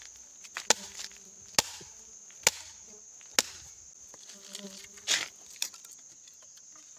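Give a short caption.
Irregular, sharp chops of a blade cutting into bamboo, dozens of strikes with short pauses, over a steady, high-pitched buzz of insects.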